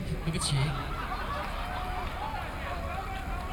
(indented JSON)
{
  "title": "Chiang Kai-Shek Memorial Hall, Taipei - Antinuclear",
  "date": "2013-12-27 19:22:00",
  "description": "Citizen groups around Taiwan are speech, Traffic Sound, Binaural recordings, Zoom H6+ Soundman OKM II",
  "latitude": "25.04",
  "longitude": "121.52",
  "altitude": "8",
  "timezone": "Asia/Taipei"
}